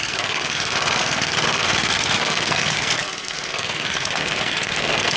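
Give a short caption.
Small vintage stationary engines running, one belt-driving a corn mill, under a dense steady hiss.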